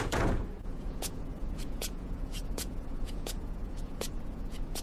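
A door bumps shut, then light footsteps tap unevenly across a wooden floor, faint.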